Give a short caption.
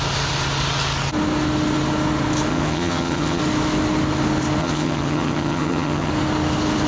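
Fire brush truck's engine running steadily to supply its hose lines, a steady low hum.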